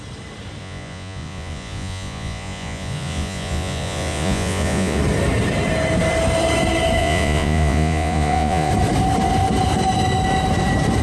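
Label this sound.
train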